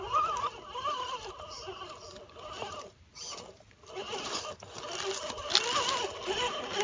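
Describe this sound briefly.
Scale RC crawler's small electric motor and geared drivetrain whining, the pitch rising and falling with the throttle, with scattered clicks and crunches from the tyres on rocks and dry leaves.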